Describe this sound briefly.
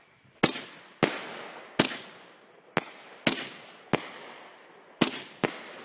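A 12-shot strobe-tail firework cake firing.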